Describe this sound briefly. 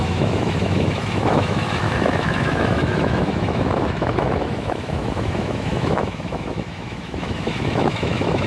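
A motor running steadily under loud street noise, with irregular knocks and clatter.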